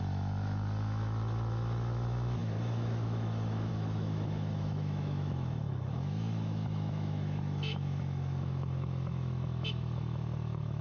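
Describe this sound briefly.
Small motorcycle's engine running under way, its pitch rising and falling as the rider accelerates, shifts gears and eases off.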